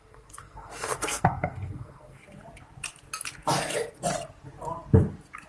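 A person eating crab with his hands: wet mouth sounds of sucking and chewing in short bursts, and one sharp snap, the loudest sound, about four and a half seconds in as the crab shell is pulled apart.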